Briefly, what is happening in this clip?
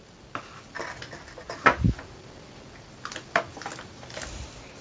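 Paper handling: the pages of a printed user manual being turned and rustled by gloved hands, in short, irregular swishes, with a few soft taps of cardboard packaging.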